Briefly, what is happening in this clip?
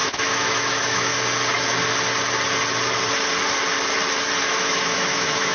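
Pieces of armadillo meat sizzling in a hot frying pan as they brown, a steady hiss.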